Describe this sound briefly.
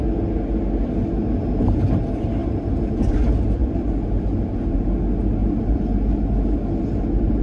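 Car driving slowly through the enclosed car-carrying wagons of the Eurotunnel Shuttle: a low engine and tyre rumble.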